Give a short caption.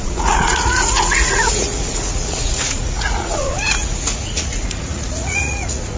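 Cat meowing repeatedly.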